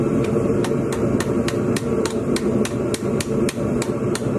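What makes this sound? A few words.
hammer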